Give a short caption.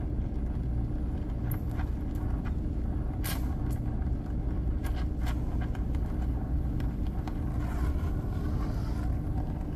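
Steady low roar of a brazing torch flame sealing the cut, pinched-off end of a copper refrigerant liquid line, with a few light clicks.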